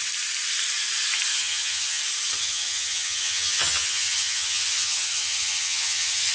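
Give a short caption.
Bone-in chicken thighs sizzling in oil in a frying pan while white wine is poured in.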